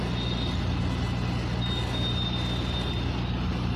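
Steady low hum of background machinery, with a faint high thin tone that comes and goes.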